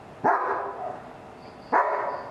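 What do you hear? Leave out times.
German Shepherd guard dog barking: about five loud barks.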